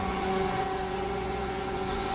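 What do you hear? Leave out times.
A car engine.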